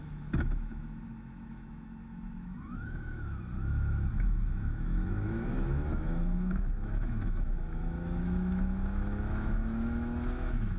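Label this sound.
motorcycle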